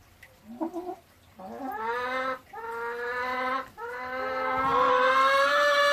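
Hen giving long, drawn-out moaning calls, typical of a hen settling in the nest box to lay. There is a short call about half a second in, then three long calls; the last is the longest, rising slowly in pitch and growing louder.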